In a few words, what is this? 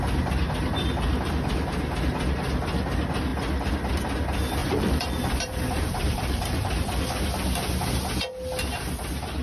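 gas burner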